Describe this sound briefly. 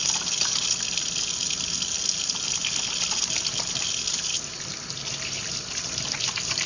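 A tap running into a sink while hands are washed under the stream, the water splashing with many small ticks.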